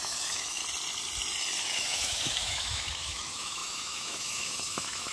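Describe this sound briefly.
Pieces of fish sizzling in a pot of hot oil over a wood fire: a steady frying hiss, with a few low bumps.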